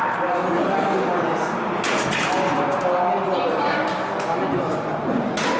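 Heavily loaded barbell, about 405 lb of iron plates, clanking against the steel squat rack as it is set back in its hooks: a couple of sharp metal strokes about two seconds in and again near the end, with gym voices murmuring behind.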